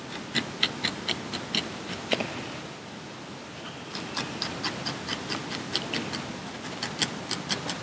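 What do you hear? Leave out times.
A barbed felting needle stabbing rapidly into a wool ball over a foam pad.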